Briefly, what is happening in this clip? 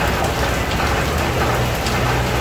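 Steady rain falling, with many small drop ticks over an even hiss and a low rumble underneath that swells and fades.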